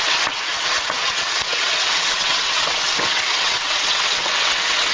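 Beef strips, onions and bell peppers sizzling steadily in a stainless steel frying pan as they are stirred with a wooden spatula, with a few light knocks of the spatula against the pan.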